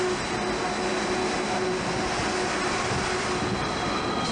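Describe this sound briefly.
Danhai light rail tram's electric running sound: a steady hum at the platform.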